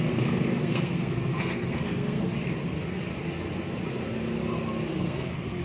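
Steady street noise: road traffic running, with indistinct voices in the background.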